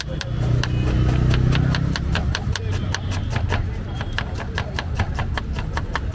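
Kitchen knife chopping red onion on a plastic cutting board in a fast, even rhythm of about five or six strokes a second, over a low steady rumble.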